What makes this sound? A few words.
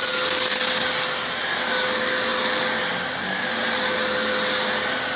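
vacuum cleaner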